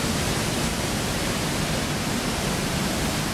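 The Hinterrhein waterfall plunging into a rock gorge close by: a steady, loud rush of falling water.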